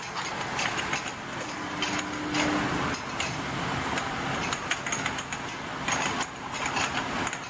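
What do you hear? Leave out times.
Bottle washing machine with a rotary bottle feeder running: glass bottles continually clinking and rattling against each other and the guide rails as the turntable crowds them along, over a steady low machine hum.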